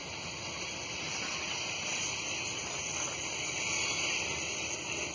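Long freight train of loaded open ore wagons rolling past, a steady noise of steel wheels running on the rails. It gets a little louder and hissier about halfway through.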